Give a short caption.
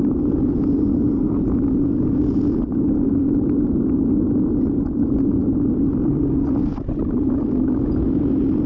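Steady wind and road rumble on a bicycle-mounted camera's microphone while riding, sped up in a timelapse.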